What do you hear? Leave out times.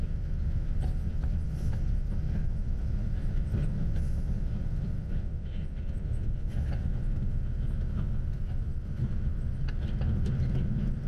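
Road noise inside a moving coach bus.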